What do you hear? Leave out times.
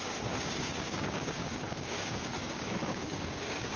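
A Pakistan Railways diesel-hauled express passes at close range on the adjacent track.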